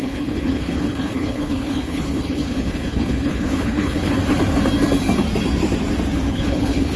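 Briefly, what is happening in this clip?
Freight train cars rolling past close by: a steady rumble of steel wheels on rail under a constant hum.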